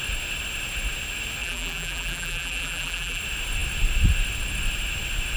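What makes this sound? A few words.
wind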